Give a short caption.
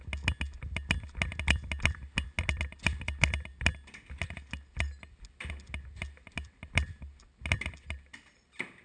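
Rapid, irregular clatter of knocks, thumps and rattles from a body-worn GoPro as an airsoft player moves fast: footsteps and gear jostling against the camera mount.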